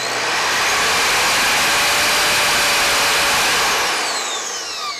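Evolution R255SMS 10-inch sliding miter saw running free with no cut. Its soft start brings the motor up to full speed early on, it holds a steady pitch, then about four seconds in the pitch falls as the blade spins down.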